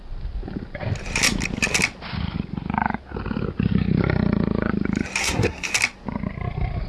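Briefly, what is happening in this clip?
Large wild animal growling and roaring, a big cat such as a lion.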